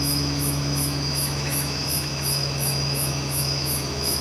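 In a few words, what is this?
cricket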